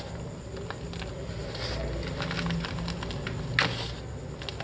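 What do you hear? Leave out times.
Blocks of gym chalk being crushed and crumbled by hand in a small plastic basket: a dense run of dry crackles and crunches, with crumbs and powder pattering as they fall and are squeezed.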